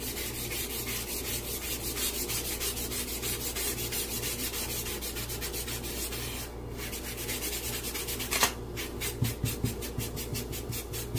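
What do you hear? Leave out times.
Charcoal being rubbed and blended into drawing paper with a gloved hand and a small shading tool: a steady scratchy rubbing in runs of quick back-and-forth strokes.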